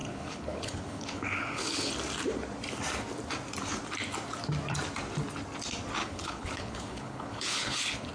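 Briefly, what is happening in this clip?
Close-up eating sounds: chewing and crunching of bibimbap made with raw young radish greens, and wooden spoons tapping and scraping on plates.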